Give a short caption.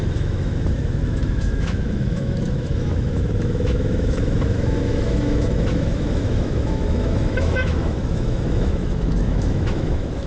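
Motorcycle engine running as the bike rides along, with a steady dense low rumble.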